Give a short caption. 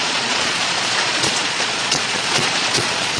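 Steady rushing hiss, like rain, throughout.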